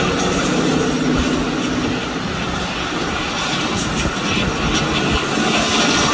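Car engine running on a film soundtrack, heard through a TV speaker: a steady engine tone for about the first two seconds, then a rougher rumble.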